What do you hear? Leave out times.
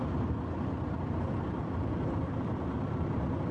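Semi tractor-trailer reversing slowly, its diesel engine running under a back-up alarm that beeps at one pitch, evenly spaced.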